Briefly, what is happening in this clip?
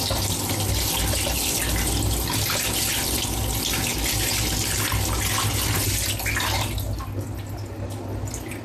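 Kitchen tap running into a sink while raw chicken thighs are washed under it, the water splashing steadily.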